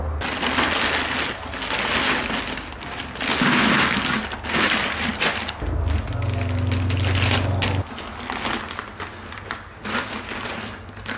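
Wrapping material crinkling and rustling in irregular bursts as it is handled and pressed around a vase, masking it off for spray painting.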